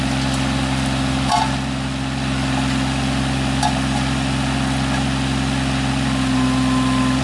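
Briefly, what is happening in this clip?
Kubota three-cylinder diesel engine of a 1994 Kubota KX41 compact excavator running steadily, with a hydraulic whine that comes and goes as the boom and bucket are worked. A few short knocks stand out over the engine.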